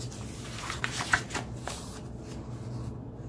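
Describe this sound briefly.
A page of a paperback comic digest being turned by hand.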